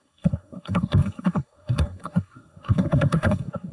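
Typing on a computer keyboard: short runs of rapid key clicks separated by brief pauses.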